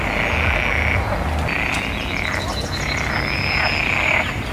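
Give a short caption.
Sparse high chirps and clicks.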